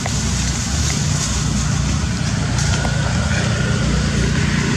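Steady low rumble of a motor vehicle engine running nearby, with a few faint ticks over it.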